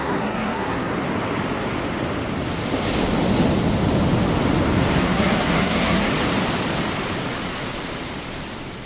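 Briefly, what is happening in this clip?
Ocean surf.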